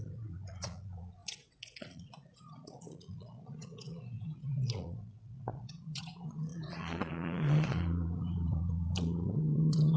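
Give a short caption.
Close-up wet chewing and mouth smacking as a person eats rice and grilled fish by hand.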